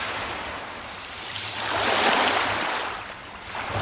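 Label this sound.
sea waves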